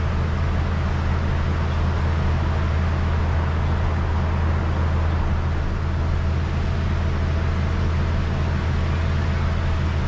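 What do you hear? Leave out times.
Interior of a city bus under way.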